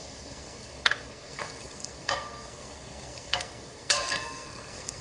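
A silicone spatula stirring flour into butter and onions in a stainless steel saucepan to start a roux: a steady low sizzle with about five sharp scrapes and knocks of the spatula against the pot, the louder ones leaving the pot ringing briefly.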